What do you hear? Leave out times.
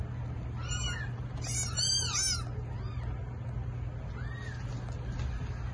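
Newborn kittens mewing in short, high-pitched cries.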